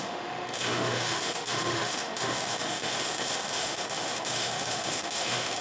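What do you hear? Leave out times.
Stick welding arc on cast iron, running a bead along a ground-out crack in a jack body.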